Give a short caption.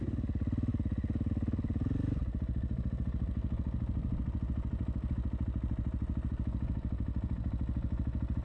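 2019 KTM 450 dirt bike's single-cylinder four-stroke engine running at a steady pace, heard from a helmet-mounted camera.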